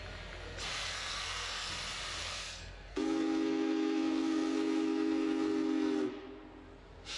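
Union Pacific Big Boy 4014 steam locomotive venting steam with a loud hiss, then sounding its steam whistle in one deep chord of several tones for about three seconds. The hissing starts again near the end.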